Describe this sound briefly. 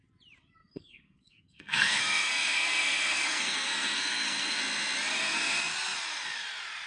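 Corded electric drill fitted with a hole saw.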